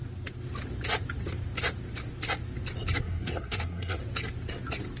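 Hand vacuum pump being squeezed over and over, faint clicks about three a second, pulling vacuum on a distributor's vacuum advance diaphragm to test it.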